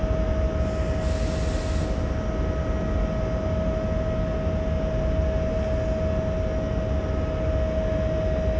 Spielfeld, Strass, Steiermark - station ambience, waiting
ideling continued... strolling around, contemplating on the remains of former activity: restaurants, a bistro, other buildings of unclear purpose, all abandoned, melancholic perception. distant churchbells later.
(SD702 Audio Technica BP4025)